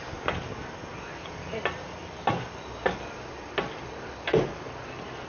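Footsteps climbing metal RV entry steps: a series of about seven separate light knocks at an uneven pace, the loudest about four and a half seconds in.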